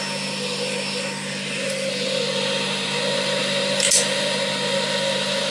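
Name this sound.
cooling fan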